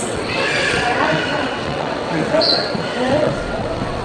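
Indistinct voices of people talking in a hallway, with footsteps on a hardwood floor.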